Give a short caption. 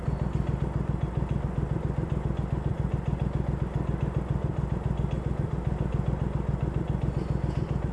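Triumph Scrambler 900's parallel-twin engine idling steadily through an Arrow aftermarket exhaust, with an even, unchanging beat.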